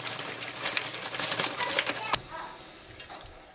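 Dry mafalda pasta pouring into an enamelled cast-iron pot, a dense rattling clatter that ends with a sharp knock about two seconds in. Quieter scattered clicks of a spoon stirring the pasta in the pot follow.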